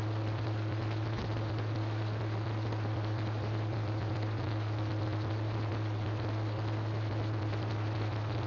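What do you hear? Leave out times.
Steady drone of tractor-powered silage-making machinery running under load: a forage wagon unloading chopped hay into a silage bagger. A strong, unchanging low hum runs under the noise of the machines.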